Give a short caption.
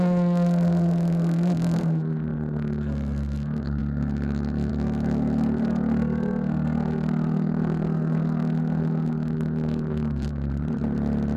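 Bajaj Pulsar NS 160's single-cylinder engine running loud and close while riding, its pitch shifting with the throttle.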